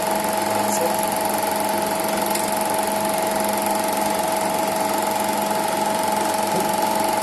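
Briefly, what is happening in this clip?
Cine film projector running with a steady mechanical whir and hum over hiss.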